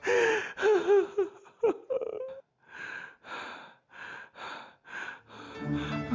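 A person gasping with strained, wavering vocal sounds, then about five quick, heavy panting breaths.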